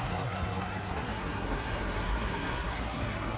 field recording from 2003 using a mini disc recorder and my (then new) audio-technica stereo mic
New York, United States of America